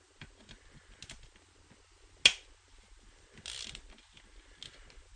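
Hand socket ratchet turning crankcase bolts loose: scattered ratchet clicks, with one sharp crack about two and a half seconds in and a short rasp about a second later.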